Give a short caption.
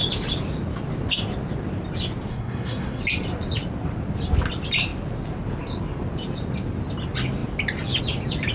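Lovebirds chirping.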